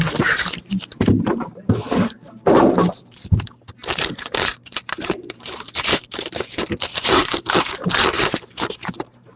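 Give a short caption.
Foil hockey-card pack wrappers being torn open and crinkled by hand.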